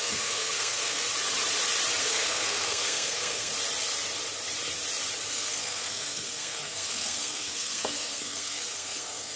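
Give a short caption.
Loud sizzling hiss from half a cup of water poured into hot ghee and frying onions in an aluminium pressure cooker, slowly dying down as the water heats. A wooden spoon stirs the pot.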